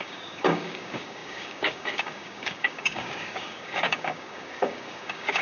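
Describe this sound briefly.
Irregular knocks, clunks and scrapes from hand work on a mini-excavator's track and undercarriage.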